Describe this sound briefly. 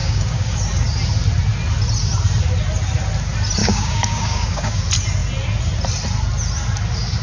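Outdoor ambience: many short, high chirps scattered throughout over a steady low rumble.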